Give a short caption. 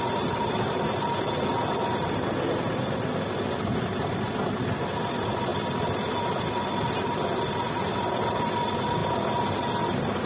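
Metal lathe running steadily, turning a steel bar while a lathe tool bit cuts it. A thin whine sits over the machine's hum.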